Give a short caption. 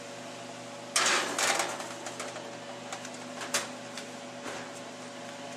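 A metal baking sheet clattering as it is set into the oven.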